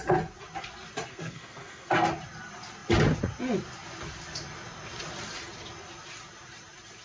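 Kitchen clatter of a plastic cutting board and utensils handled over a soup pot: a few sharp knocks, the loudest about three seconds in, as shredded cabbage is tipped off the board into the pot, then a soft steady rustle.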